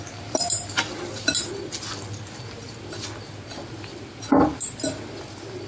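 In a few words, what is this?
glass bowl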